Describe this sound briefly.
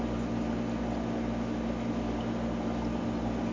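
Steady hum of aquarium pumps with running water from the tank's circulation, a constant drone with a few held low tones.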